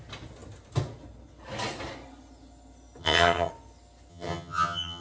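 Oven door and rack being handled, a knock and then a short scrape, and then a glass baking dish of roasted carrots set down on a gas stove's grate with a sharp clunk about three seconds in.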